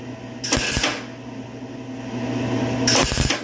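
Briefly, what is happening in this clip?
MIG welder laying short tack welds on a steel fender patch panel.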